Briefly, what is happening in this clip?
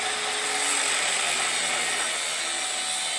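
Angle grinder cutting steel: a loud, steady grinding whose motor pitch sags and recovers as it is pressed into the cut.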